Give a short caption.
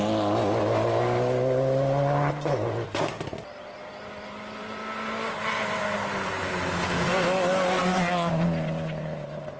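Rally cars passing one after another at speed, each engine note climbing and falling with throttle and gear changes; among them a Subaru Impreza and a Renault Clio.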